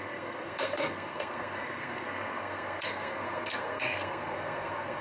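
Two metal spoons clinking as whipped cream is scraped off one with the other onto biscuits in a glass baking dish: several sharp, scattered clicks, two in quick succession a little over half a second in.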